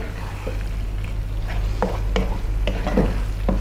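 Lamb pieces sizzling as they brown in a thick tomato and spice masala over medium heat, while a wooden spatula stirs them, scraping and knocking against the nonstick wok many times at irregular intervals.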